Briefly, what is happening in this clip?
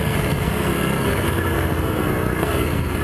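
Honda TRX450R sport quad's single-cylinder four-stroke engine running at speed on a dirt trail, its revs rising and falling with the throttle.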